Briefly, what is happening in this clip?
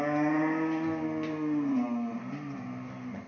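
Cattle mooing: a run of long, drawn-out moos.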